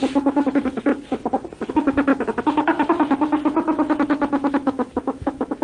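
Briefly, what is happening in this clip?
Ring-tailed lemur calling: a buzzy, rapidly pulsing call at a steady low pitch.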